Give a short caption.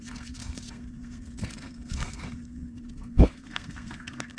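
Handling noises, rustles and light clicks, as the Aprilia Tuono V4's throttle bodies are pressed and worked down into their intake boots past a trimmed hose clamp.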